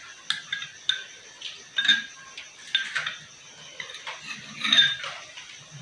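Close-miked eating sounds: a metal spoon clicking and scraping against a small glass bowl as a creamy food is scooped, with wet mouth smacks between. The clicks come irregularly, about a dozen, the loudest about four and a half seconds in.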